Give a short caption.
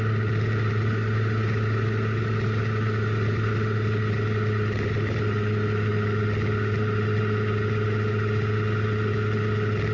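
Simson Schwalbe KR51/2 scooter's 50 cc single-cylinder two-stroke engine running at a steady cruise under a rider, its pitch holding nearly constant.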